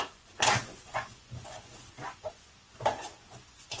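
Fabric rustling in short, irregular bursts as layers of apron fabric are handled and turned at the sewing machine.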